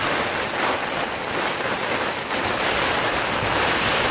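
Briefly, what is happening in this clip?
Heavy rain on a tent's flysheet, heard from inside the tent.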